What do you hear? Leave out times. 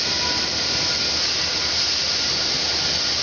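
Loud, steady high-pitched hiss of industrial workshop noise with a faint steady whine underneath.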